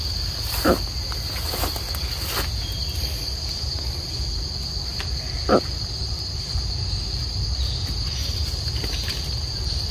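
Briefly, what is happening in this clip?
Steady, high-pitched drone of an insect chorus, with a few sharp clicks or snaps scattered through it.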